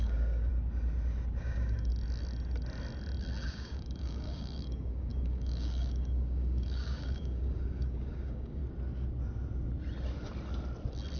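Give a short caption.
Spinning reel being cranked while a hooked fish is fought, with the fish splashing at the surface in several short bursts. A steady low rumble of wind on the microphone runs underneath.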